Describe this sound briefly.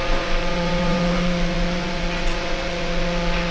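A steady droning hum of several held tones at once.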